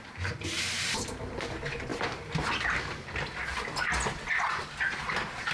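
Rubber-gloved hands and a cloth wiping a glass cooktop: irregular short squeaks and rubbing strokes, with a brief hiss about half a second in.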